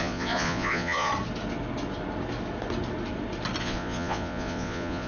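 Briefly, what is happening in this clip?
Metal canning lids and screw bands clinking on glass mason jars as the lids are set in place and the bands screwed on: scattered clusters of sharp clicks and light metallic rings.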